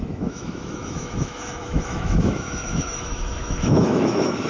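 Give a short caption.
The 70 mm, 12-blade electric ducted fan of an FMS Yak-130 model jet whining high overhead in flight.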